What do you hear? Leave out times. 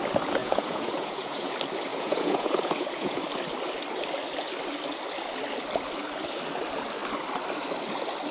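Shallow creek flowing steadily over a sandy bed.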